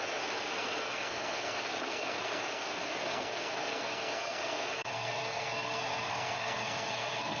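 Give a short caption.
Shop vacuum running steadily: a constant rush of air with a steady whine over it.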